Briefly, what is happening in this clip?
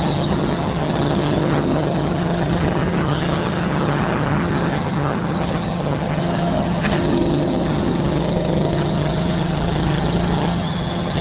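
Go-kart's small petrol engine running at speed, heard from on board the kart. Its pitch rises and falls again and again as the throttle is opened and eased through the laps.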